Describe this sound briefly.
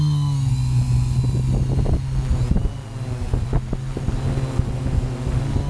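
Quadcopter's electric motors and propellers droning steadily, heard from a camera on the drone itself, the pitch wavering as the motors speed up and slow down to hold the flight.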